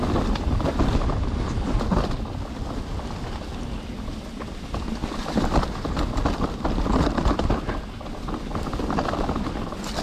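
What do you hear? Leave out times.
Mountain bike descending a steep, rough trail: tyres rumbling over dirt and rocks, with a constant clatter of small knocks and rattles from the bike.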